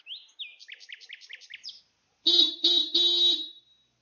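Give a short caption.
A bird chirps in a quick run of short calls.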